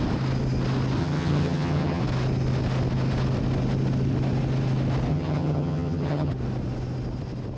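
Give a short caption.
Motorcycle engine running at a steady speed while riding, a constant low hum under rushing wind noise on the microphone.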